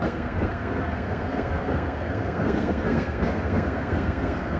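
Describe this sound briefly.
Locomotive-hauled passenger train running along the track at speed, heard from a carriage window.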